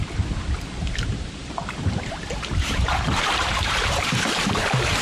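Lake water sloshing and splashing as a swimmer hauls himself out onto a wooden dock, growing louder about three seconds in as water streams off him, with a steady rumble of wind on the microphone.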